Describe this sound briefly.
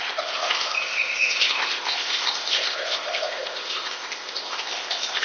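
Hands mixing and kneading wet, sticky bread dough in an enamel basin as water is worked into the flour: a steady run of small wet clicks and squelches.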